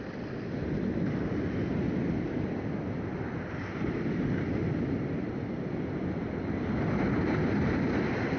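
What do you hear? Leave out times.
Gentle sea waves washing around the concrete pilings under a pier. The wash swells and fades in three slow surges.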